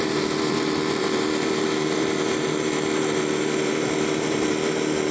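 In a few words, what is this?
motor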